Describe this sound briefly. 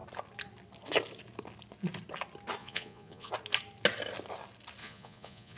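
A person chewing and biting mutton and biryani rice, with many irregular mouth clicks and smacks.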